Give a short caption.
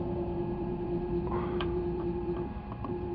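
RepRap Prusa 3D printer's stepper motors whining steadily as it prints.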